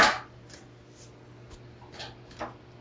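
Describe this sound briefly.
A hammer pounding the edge of a thin metal sheet over a table edge to bend it over.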